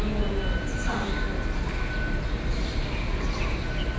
Fuxinggang Station, Beitou District - station platform
In the MRT station platform, Waiting for the train
Binaural recordings, ( Proposal to turn up the volume )
Sony PCM D50+ Soundman OKM II